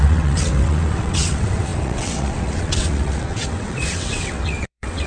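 Small birds chirping over a steady low rumble of wind and handling noise on a phone microphone, with short chirps near the end. The sound drops out for a split second shortly before the end.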